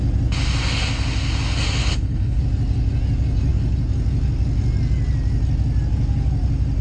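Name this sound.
truck engine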